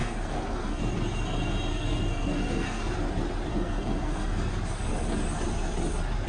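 A crane truck's engine runs steadily while the truck-mounted Unic crane lifts a load, with a single sharp click about half a second in.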